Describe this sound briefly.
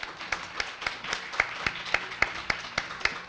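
Audience applauding.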